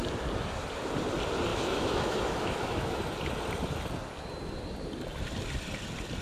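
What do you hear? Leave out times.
Surf breaking and washing up the beach, with wind buffeting the microphone.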